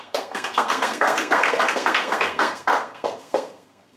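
A small audience applauding, with many separate hand claps heard, fading out about three and a half seconds in.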